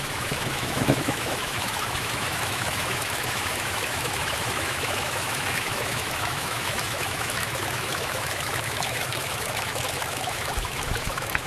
Helikoptertransport auf der Lauchneralp
Bach und vor allem Helikopter mit Baumaterial auf der Alp, Wetter durchzogen, nicht so heiss wird es heute, Gewitter sind möglich.